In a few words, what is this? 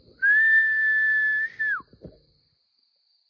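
whistle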